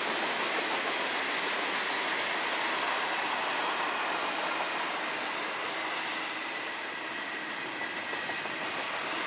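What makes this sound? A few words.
freight train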